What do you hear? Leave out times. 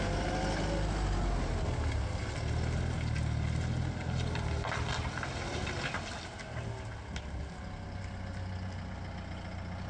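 Schmidt Swingo 200+ compact street sweeper's diesel engine running as the machine drives, its speed rising and falling.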